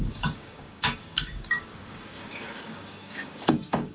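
Seal puller prying the old inboard oil seal out of a steering knuckle's bore: short metal clinks and knocks, a few in the first half-second, more about a second in, and another cluster shortly before the seal comes free.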